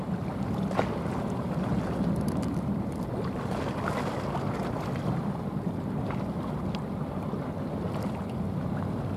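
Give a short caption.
Steady low drone of a small coastal sand carrier's diesel engine as it passes under way, over a wash of water noise.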